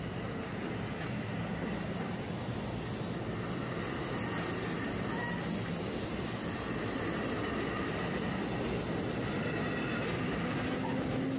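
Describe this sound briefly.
NJ Transit bilevel passenger coaches rolling past at a level crossing: steady wheel-on-rail rumble with faint wheel squeal.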